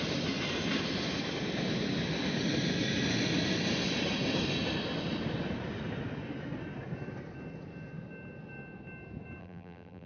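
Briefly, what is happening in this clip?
Freight cars of a BNSF local train rolling past on the rails, a loud steady rumble that fades away as the last cars pass and the train moves off.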